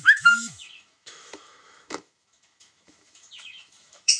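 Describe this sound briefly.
Masked lovebird calling.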